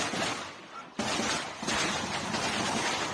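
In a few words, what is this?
gunfire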